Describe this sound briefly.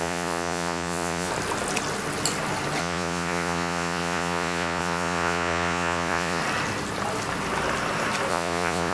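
Curry bubbling at a steady boil in the pan.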